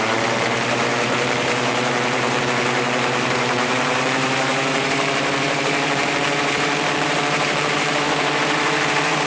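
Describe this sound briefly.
Gyroplane's engine and propeller running loud and steady, heard from the open cockpit.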